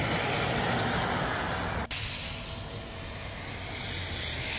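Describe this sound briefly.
Road traffic noise.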